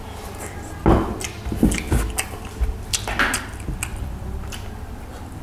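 Close-miked eating: fish curry slurped from the rim of a plate, then wet chewing and smacking of rice and fish eaten by hand. A sharp knock about half a second in is the loudest sound.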